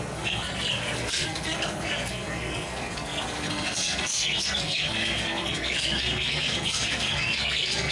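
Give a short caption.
Captive budgerigars and cockatiels chattering and chirping together in an aviary, a dense stream of short calls and warbles broken by sharper squawks, busier in spells.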